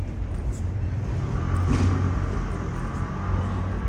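City street traffic, a steady low rumble that swells briefly about halfway through as a vehicle passes.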